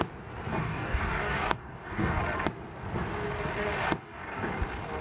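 Aerial firework shells bursting: five sharp bangs, each roughly a second to a second and a half after the last.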